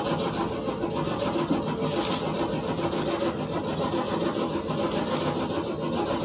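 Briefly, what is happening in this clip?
Steady hum of a running motor, holding several fixed pitches.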